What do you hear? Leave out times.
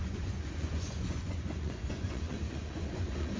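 Freight cars rolling past close by: a steady low rumble of steel wheels on rail with clickety-clack over the rail joints.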